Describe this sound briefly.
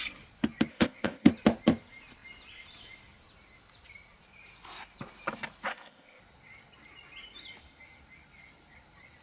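Steady high insect trill over a quiet background.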